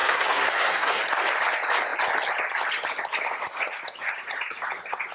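A small audience applauding, dense at first and thinning to scattered separate claps toward the end.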